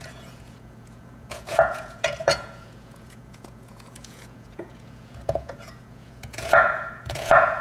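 Santoku-style chef's knife chopping through an onion and knocking on a wooden cutting board: a few knocks about one and a half seconds in, a quiet stretch, then four firm chops less than a second apart near the end.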